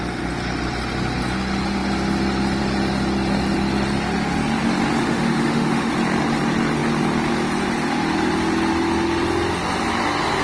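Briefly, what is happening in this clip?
Rotax 912 iS four-cylinder boxer engine of a Viper SD4 light aircraft running on the ground with its propeller turning.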